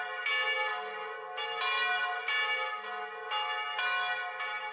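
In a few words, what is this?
church bell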